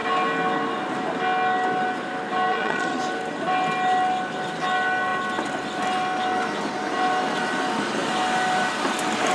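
Tatra T6A5 tram wheels squealing as they run through a curve in the track, several high steady tones starting and stopping every second or so over the rumble of the wheels on the rails.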